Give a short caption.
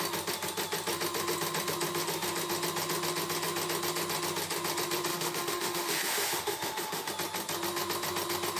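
CNY E900 computerized embroidery machine stitching a design at a steady, fast pace, running smoothly. Rapid, even needle ticking runs over a motor whine that steps up and down in pitch several times.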